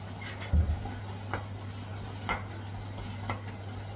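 Wooden spoon stirring in a coated metal pot, knocking sharply against its side about once a second, after one dull thump under a second in. A steady low hum runs underneath.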